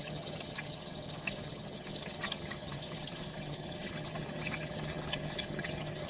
Sound effects > Natural elements and explosions
WATRMisc-Samsung Galaxy Smartphone, CU Water Dispenser, Reptile, Automatic Nicholas Judy TDC
An automatic reptile water dispenser.
Phone-recording, automatic, dispenser